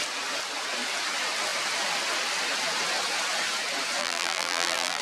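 Steady rain falling on forest leaves, a constant even hiss.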